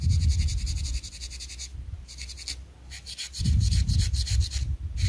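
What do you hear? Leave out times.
Polishing pad scrubbed over a delidded CPU's bare die in rapid short back-and-forth strokes, rubbing off leftover solder.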